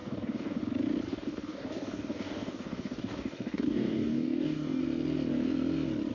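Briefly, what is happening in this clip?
KTM 500 EXC-F dirt bike's single-cylinder four-stroke engine running on a trail ride, its revs rising and falling with the throttle.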